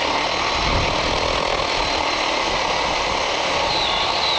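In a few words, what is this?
chainsaw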